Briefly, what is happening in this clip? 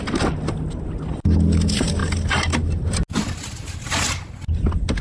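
Work noises against the steel container wall, cut together.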